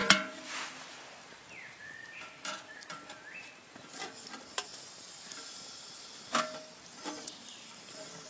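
A metal cooking pot and its wire handle clink against a titanium wood-burning firebox as the pot is set on it. A sharp ringing clink comes just after the start and another about three-quarters through, with lighter clicks between, over the faint crackle of the wood fire.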